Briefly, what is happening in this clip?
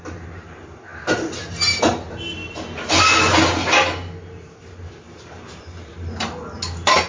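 Kitchen utensils and dishes knocking and clinking in irregular bursts over a low steady hum.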